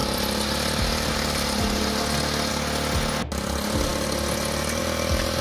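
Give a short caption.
A small engine running at a steady speed, its pitch and level unchanging.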